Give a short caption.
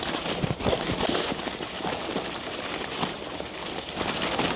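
Mountain bike rolling along a forest trail covered in dry leaves: faint crackling and crunching of leaves and twigs under the tyres.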